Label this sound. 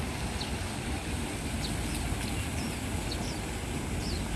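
birds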